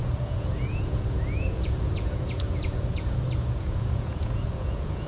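A bird calling over a steady low hum: two short rising chirps, then a quick run of about six high notes that each slide downward.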